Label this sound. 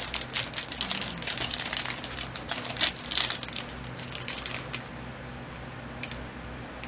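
foil bag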